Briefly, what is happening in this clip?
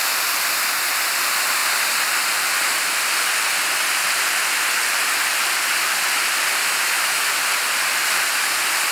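River rapids: fast water rushing steadily over rocks, an even, unbroken rush of white water.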